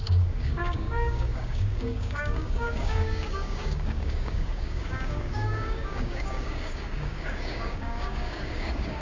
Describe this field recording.
Total time about 36 min: recording divided in 4 sections: A, B, C, D. Here is the second: B.